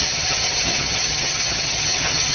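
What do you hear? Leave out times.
Automatic pencil sharpener assembly machine running: a steady mechanical whir and hum with a constant high hiss and a few steady tones.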